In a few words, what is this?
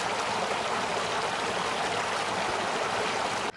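waterfall, duck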